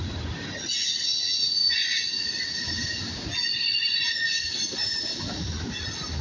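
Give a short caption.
Freight train rolling past with a steady rumble of wheels on rail.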